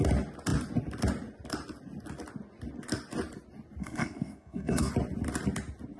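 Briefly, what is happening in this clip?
A GAN Megaminx (dodecahedral twisty puzzle) being turned one-handed: a fast, irregular run of plastic clicks and clacks as its faces turn, with a few louder knocks among them.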